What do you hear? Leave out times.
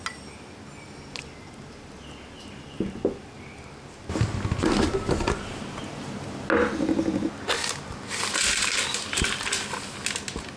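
A crumbly blended date, nut and seed mixture being handled.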